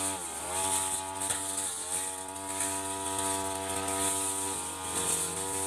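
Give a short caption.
Stihl 3001 two-stroke backpack brush cutter with a large blade running at high revs while cutting grass.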